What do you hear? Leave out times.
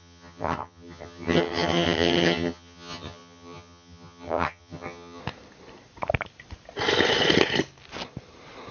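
Close-miked mouth sounds of eating soft dragon fruit in a creamy liquid: wet smacking and clicking, with three long, loud slurps.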